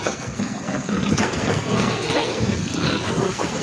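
Pigs grunting in a livestock truck's crate, a low, rough, irregular sound.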